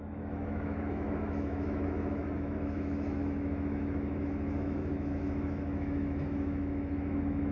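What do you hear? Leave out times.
Helicopter in flight.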